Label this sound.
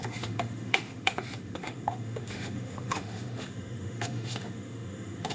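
whisk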